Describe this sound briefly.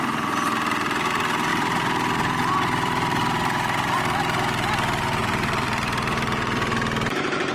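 Single-cylinder diesel engine of a two-wheel walking tractor running steadily under load as it pulls a loaded trailer stuck in deep mud.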